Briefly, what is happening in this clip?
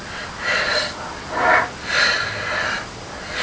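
Scattered short scraping strokes as a hand tool scrapes caked grass clippings from the underside of a lawn mower deck.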